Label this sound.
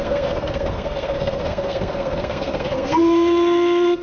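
steam locomotive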